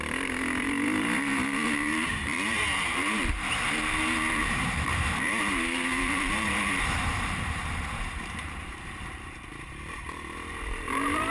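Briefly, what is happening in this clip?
Dirt bike engine being ridden hard, revving up and down with the throttle in several long loud pulls and easing off between them.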